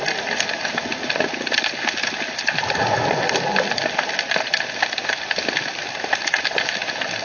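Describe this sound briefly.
Underwater sound through an action camera's waterproof housing: constant irregular crackling and clicking.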